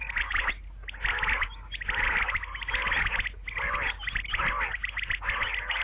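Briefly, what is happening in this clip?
Quail calling continuously, a dense run of rapid, short chirping notes.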